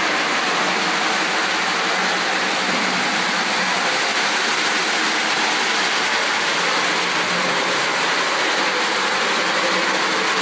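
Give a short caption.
Lionel O-scale model train rolling along its track, a steady, even rushing rumble of wheels and motor.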